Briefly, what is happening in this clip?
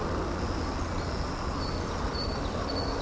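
Spinning reel being cranked steadily on a lure retrieve, a continuous whirring with faint light ticks, over a low rumble of wind on the microphone.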